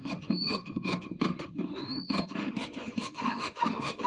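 Large tailor's shears cutting through cloth on a table: a quick, steady run of snips and rasping blade strokes, with two brief high squeaks.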